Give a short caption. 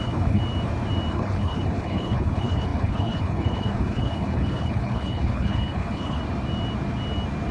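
Level crossing warning bells ringing steadily and repeatedly, over the low running of a Spirit of Queensland tilt train's diesel power car as the train comes through the crossing and draws to a stop.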